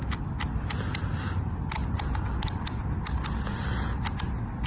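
Steady high-pitched insect buzz, with a dozen or so irregular sharp clicks from the plastic clamp meter being handled, its dial and buttons under the thumbs. The loudest click comes about two seconds in.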